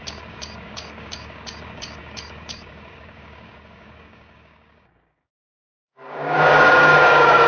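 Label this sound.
machine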